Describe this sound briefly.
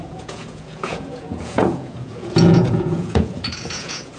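Sharp knocks and clinks of cups and objects set down on a wooden desk: a few separate hits.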